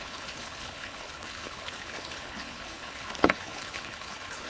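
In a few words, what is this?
water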